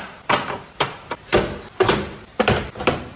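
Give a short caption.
Fruit and eggs being set into a refrigerator's plastic crisper drawer and egg tray.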